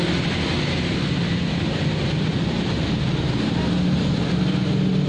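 Steady low mechanical rumble with a constant hum, like a running engine or motor, that does not let up.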